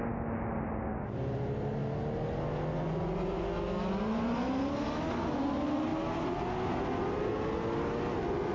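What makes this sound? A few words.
car engine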